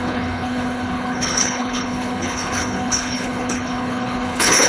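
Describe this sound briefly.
Hydraulic hose crimping machine running with a steady electric motor and pump hum, broken by several sharp clanks.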